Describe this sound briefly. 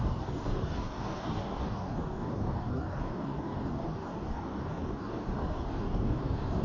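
Ocean surf breaking and washing up the beach in a steady rush that swells and eases, with wind buffeting the microphone.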